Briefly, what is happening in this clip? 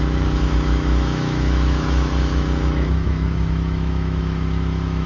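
Gas pressure washer running steadily, its spray hissing from the wand onto concrete.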